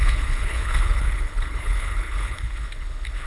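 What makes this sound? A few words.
snowboard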